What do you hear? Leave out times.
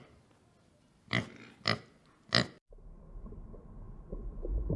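Pig grunting.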